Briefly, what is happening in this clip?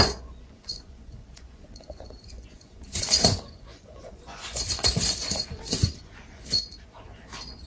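Small bell on a spring-wire wand toy jingling in short bursts as kittens bat and pounce on it, with soft thumps and scuffs of paws on cloth.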